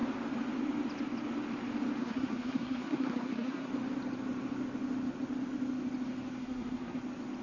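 Distant two-car ÖBB class 5047 diesel railcar running along the line, heard as one steady low engine hum that slowly fades.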